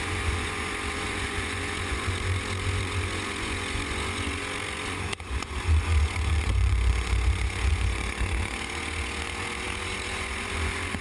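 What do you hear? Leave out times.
Racing kart's engine running hard at racing speed, its pitch rising and falling as the kart brakes and accelerates through corners. A heavy low rumble, typical of wind buffeting the onboard microphone, comes and goes over it.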